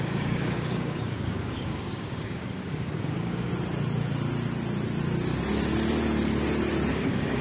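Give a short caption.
Road traffic noise heard from a moving vehicle in city traffic.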